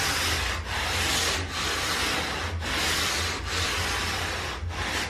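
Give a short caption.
Handmade sanding block, sandpaper wrapped round a wooden block, rubbed back and forth along the edge of an ebony fingerboard to get it flat and straight.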